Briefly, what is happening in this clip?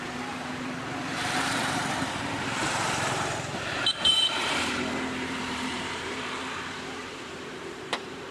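Road traffic: several vehicles pass one after another, their noise swelling and fading, with a steady engine hum at times.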